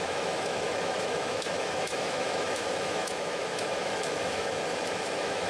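Charcoal forge fire under forced air from a blower: a steady loud rushing of air and flame, with scattered sharp crackles from the burning charcoal throwing sparks.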